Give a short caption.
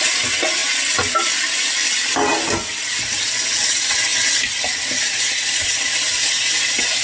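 Sliced beef frying with shallots in a nonstick pan over medium-high heat: a steady sizzle.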